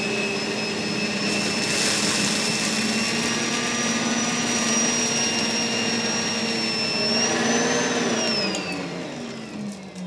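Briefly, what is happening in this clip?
Numatic Henry Petcare canister vacuum running with its air-driven spinning turbo brush tool, a steady high whine over the suction noise.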